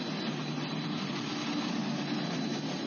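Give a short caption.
Passenger train crossing the rail bridge above the underpass: a steady low rumble of the train running.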